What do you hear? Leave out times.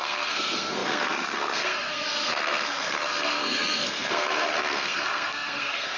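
A model aircraft's motor runs with a wavering pitch that rises and falls.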